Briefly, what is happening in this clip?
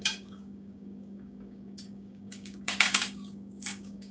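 Boiled Dungeness crab shell cracked and picked apart by hand while eating, with scattered snaps and crunches.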